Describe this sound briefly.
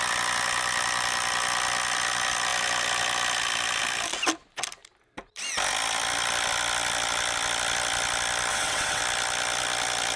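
Ryobi P239 brushless impact driver running at full speed with a 1-inch paddle bit, boring holes in a wooden board.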